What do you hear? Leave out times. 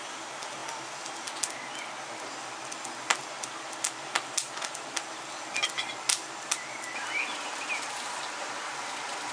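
Scattered sharp clicks and knocks of a knife and dishes on a wooden table as food is set out and cut by hand, over a steady outdoor hiss with a few faint bird chirps.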